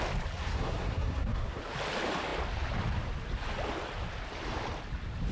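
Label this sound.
waves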